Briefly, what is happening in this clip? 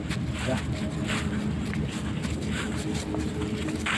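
Scattered light knocks and steps.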